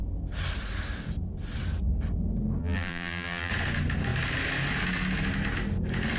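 A child's bicycle turned over by hand at the pedal: the chain and rear freewheel ratchet whirring and clicking. The sound comes in broken spells at first and runs on steadily from about two and a half seconds in.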